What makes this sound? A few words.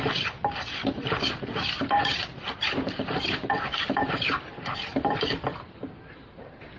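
mortar and pestle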